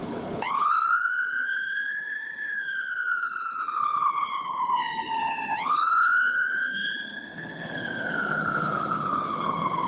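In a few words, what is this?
fire engine siren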